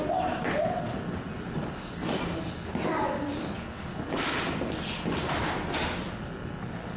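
Small children's voices and scattered light knocks and shuffles on a wooden floor, with one sharp smack, like a clap or slap, about four seconds in.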